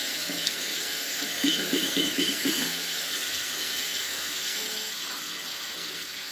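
Electric shower running, its water spray a steady hiss. About one and a half seconds in comes a quick run of short high beeps as the temperature setting is stepped down on the control panel.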